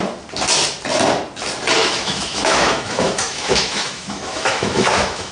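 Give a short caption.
A large cardboard speaker box being opened by hand: flaps folded back and cardboard and packing scraped and rustled in irregular bursts.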